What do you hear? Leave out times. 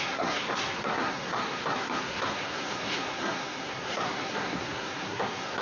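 Chalk writing on a blackboard: a string of quick, irregular taps and short scratches as symbols are written stroke by stroke.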